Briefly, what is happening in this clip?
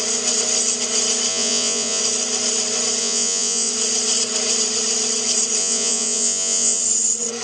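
Small benchtop metal lathe starting up and running with a steady motor whine.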